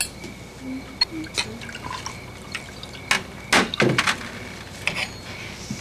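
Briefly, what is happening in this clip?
Crystal decanter and glassware clinking on a silver tray as a drink is poured.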